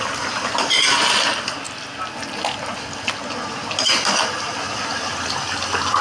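A metal spatula scraping and knocking against a metal wok while stirring chunks of beef heart and kidney. It comes in two bursts, about a second in and about four seconds in, with a few single clicks between.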